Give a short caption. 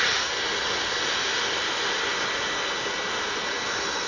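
Handheld hair dryer blowing on long wet hair.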